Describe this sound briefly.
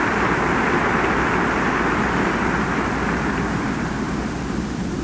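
Steady hiss and low hum of an old cassette recording during a pause in a talk.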